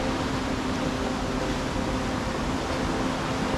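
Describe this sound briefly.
Steady, even rushing noise with a faint low hum running under it.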